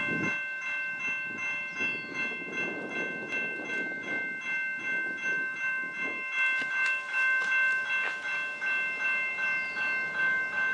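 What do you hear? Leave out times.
Railway level-crossing warning bell ringing in evenly repeated strokes, the signal that a train is approaching the crossing.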